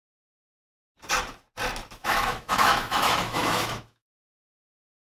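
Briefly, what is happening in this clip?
Scissors cutting strips from a brown paper bag, the stiff paper rustling and crackling with each stretch of cuts.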